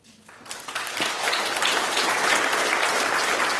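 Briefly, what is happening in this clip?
Audience applauding.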